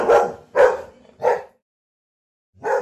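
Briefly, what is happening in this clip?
Golden retriever barking, loud short barks in quick runs of two to four, with a few short pauses between runs.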